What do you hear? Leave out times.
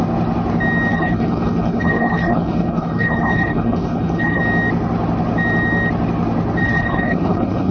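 Engine of heavy earthmoving machinery running steadily.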